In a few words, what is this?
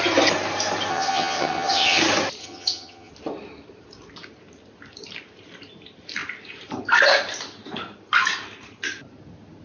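water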